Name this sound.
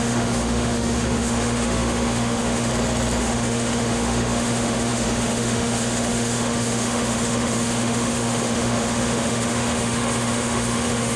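engine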